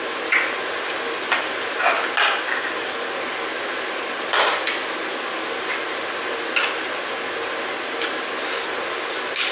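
Eating utensil clicking and scraping against a food dish: about ten short, irregular clacks and scrapes over a steady hiss.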